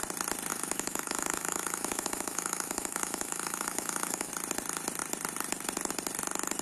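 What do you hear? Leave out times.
Eachine ET5S twin-cylinder model gasoline engine running steadily with rapid firing, while its carburetor needle is being adjusted.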